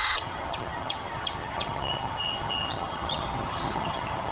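Birds chirping, a run of short falling chirps and a few higher whistled notes, over a steady high-pitched insect drone. A brief loud burst of sound comes right at the start.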